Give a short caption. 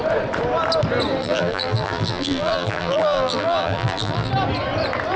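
A basketball bouncing on a hardwood court.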